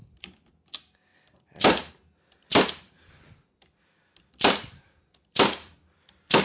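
Pneumatic air stapler firing staples into the wooden top bars of medium beehive frames held in a frame jig. Five sharp shots, roughly a second apart, with a few lighter clicks between them.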